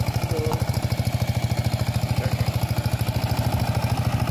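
A two-wheel power tiller's single-cylinder diesel engine runs steadily at about a dozen beats a second. It is pulling a three-disc plough through weed-choked, waterlogged paddy mud, where the thick weeds load it heavily.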